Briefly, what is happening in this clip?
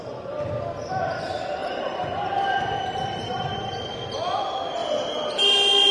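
Basketball game court sound: the ball bouncing and sneakers squeaking on the hardwood.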